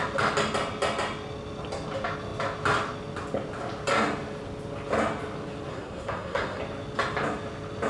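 Boxer puppy eating from a stainless-steel bowl on a stand: irregular sharp clinks and rattles of the metal bowl as it eats, the loudest about two and a half and four seconds in.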